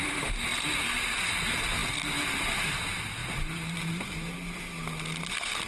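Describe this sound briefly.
Racing jet ski engine running hard, its pitch rising and falling with the throttle, under a steady rush of wind and spray.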